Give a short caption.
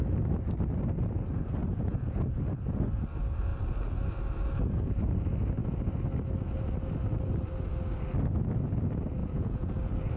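Wind buffeting the microphone of a bike-mounted camera over the steady rolling noise of a Maxxis Minion DHRII 29x2.6 mountain-bike tyre on gravel.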